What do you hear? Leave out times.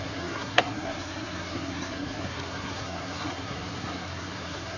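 Jeep Wrangler's engine running low and steady as it crawls slowly down a steep rock ledge.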